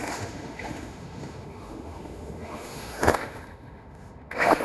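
FTX DR8 1/8-scale electric RC truck driving over rough woodland dirt and climbing onto a stump, its tyres and chassis scrabbling. There is a sharp knock a little past three seconds in and a louder rough burst near the end.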